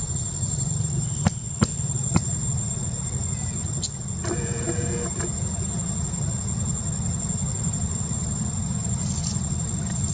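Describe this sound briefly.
Insects buzzing in one steady high tone over a low rumble.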